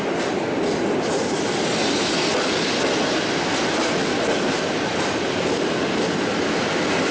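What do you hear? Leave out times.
Passenger coaches of an intercity train hauled by an EP07 electric locomotive rolling past along the platform, their wheels clicking steadily over the rail joints.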